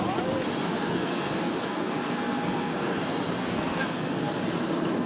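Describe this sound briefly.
Steady running noise of a ship's engine and deck machinery, an even rumbling hum with faint steady tones.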